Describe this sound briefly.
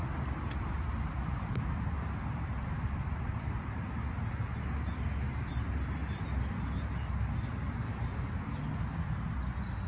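Small birds chirping faintly in short calls over a steady low rumble of wind on the microphone.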